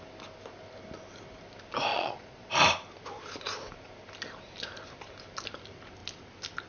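A person chewing a mouthful of coal-roasted kumara (sweet potato), with many small wet mouth clicks. Two short, loud breaths about one and a half and two and a half seconds in.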